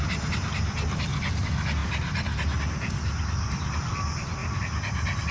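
A small terrier-type dog panting rapidly, a quick run of short breaths that eases somewhat about halfway through, over a steady low rumble.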